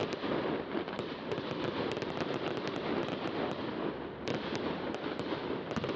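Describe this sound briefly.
Fireworks display.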